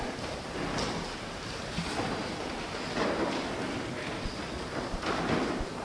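Church room noise while people move about: a steady hiss with soft, irregular rustles and shuffles and a few faint clicks.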